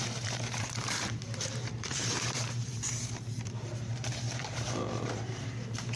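Rustling and scratching from handling right at the phone's microphone, coming in irregular bursts over a steady low hum.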